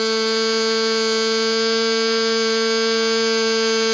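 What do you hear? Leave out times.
Super Tigre G40 two-stroke glow engine running at full throttle with a steady high-pitched whine at about 13,500 rpm.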